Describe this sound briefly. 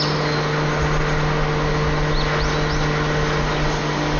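A steady low machine hum from the shipyard.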